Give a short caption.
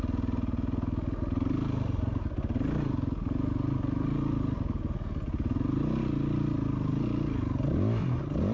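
Yamaha WR450F's single-cylinder four-stroke engine running as the enduro bike rides a rocky trail, its revs rising and falling with the throttle.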